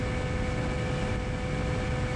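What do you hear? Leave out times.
Onboard sound of a Skywalker RC plane in flight: its Rimfire .25 brushless outrunner motor and APC 10x7e propeller give a steady whine over wind rush.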